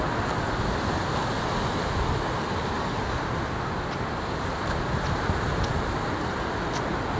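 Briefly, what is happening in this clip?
Steady rushing background noise of a seaside beach.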